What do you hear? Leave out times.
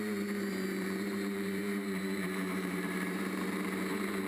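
TBS Discovery quadcopter's DJI brushless motors and propellers buzzing in flight, heard up close from the camera mounted on the craft.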